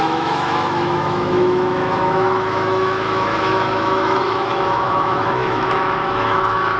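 Racing car engine running at speed elsewhere on the circuit: a steady drone with slight shifts in pitch.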